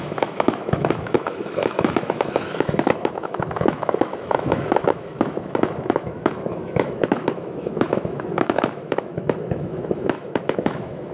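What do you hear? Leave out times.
Aerial fireworks display in full barrage.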